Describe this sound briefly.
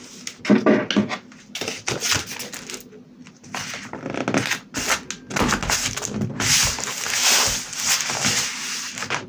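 Paper handled on a journal page: rustling and sliding paper with scattered taps and knocks, and two longer stretches of fingers rubbing a glued-down photo flat onto the page.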